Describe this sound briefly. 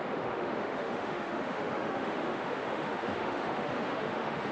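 Caspian Sea waves washing steadily against a breakwater of concrete armour blocks, with wind on the microphone.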